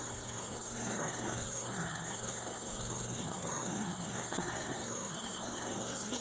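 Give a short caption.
Steady high-pitched trilling of an insect chorus, holding one pitch throughout.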